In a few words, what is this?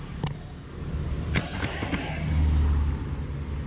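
road traffic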